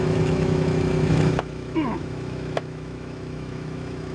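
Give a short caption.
A small engine running steadily, with a few sharp clicks.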